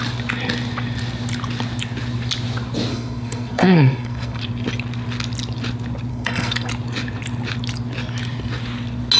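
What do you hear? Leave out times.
Close-up chewing and crunching of a deep-fried taco, with many small wet mouth clicks and a few sharper clicks.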